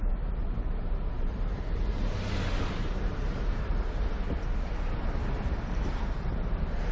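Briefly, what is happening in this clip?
Car driving, heard from inside the cabin: a steady low engine and road rumble with tyre hiss.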